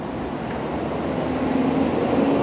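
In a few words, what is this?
traffic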